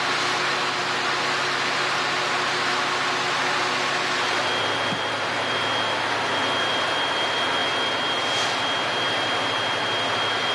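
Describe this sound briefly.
Steady drone of Metra diesel passenger locomotives running at the station platform.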